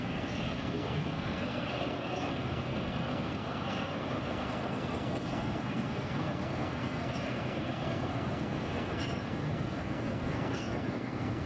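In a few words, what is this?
freight train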